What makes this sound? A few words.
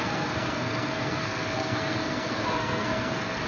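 machinery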